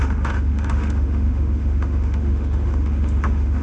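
John Deere Gator utility vehicle's engine idling steadily, with a few light clicks and clinks of hand tools being lifted from a bucket.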